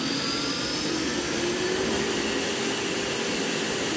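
1963 Chrysler Turbine Car's A-831 gas turbine engine spooling up just after starting: a jet-like whine that rises in pitch, then levels off into a steady high whine about two seconds in as the turbine settles to idle.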